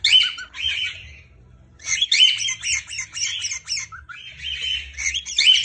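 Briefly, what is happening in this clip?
Cockatiels singing and chattering.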